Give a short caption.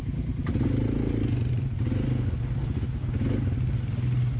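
A motor vehicle's engine running steadily.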